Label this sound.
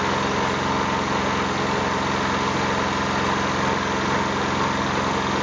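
grinding mill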